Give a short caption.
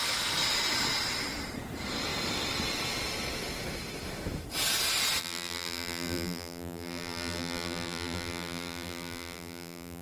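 Slow, deep breaths drawn in and blown out through a Delta V handheld resistance breathing trainer set at level 5, making an airy hiss.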